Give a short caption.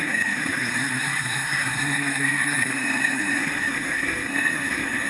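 FPV quadcopter's four NTM 2826 brushless motors and propellers humming steadily in flight.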